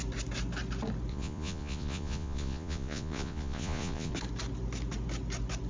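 Paintbrush dabbing and stroking paint onto a glittered purse surface: short, scratchy brush strokes, several a second.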